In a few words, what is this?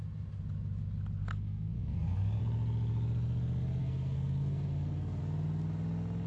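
pickup truck engine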